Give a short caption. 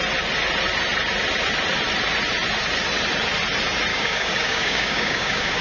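Portable band sawmill running, its blade sawing lengthwise through a teak log: a steady, even machine noise with no breaks.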